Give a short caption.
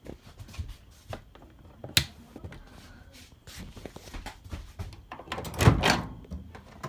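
Light clicks, taps and rustles of things being handled in a small kitchen.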